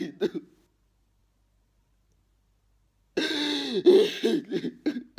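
A man sobbing hard: strained, pitch-bending crying broken by sharp catches of breath. It stops for about two and a half seconds under a second in, then resumes.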